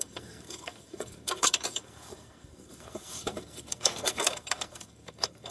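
Ford 9N tractor's four-cylinder flathead engine idling with a steady rhythmic clatter, with a few louder knocks about one and a half seconds in and again near the end.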